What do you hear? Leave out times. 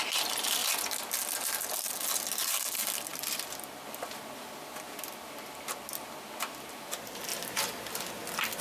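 Sticky slime being stretched and kneaded by hand.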